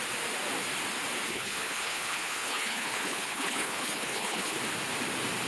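A large waterfall in heavy flow, a broad sheet of white water pouring down a stepped rock face: a loud, steady rushing roar of water.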